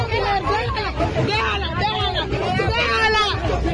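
A crowd of people shouting and talking over one another at close range, loud and confused, as a fight breaks out. Near the end one voice rises into a sharper, higher shout.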